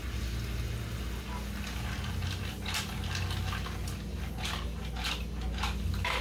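Mussel shells clattering against a metal skillet as the pan is shaken on the stove: a run of sharp rattles starting about two and a half seconds in, over a steady low hum.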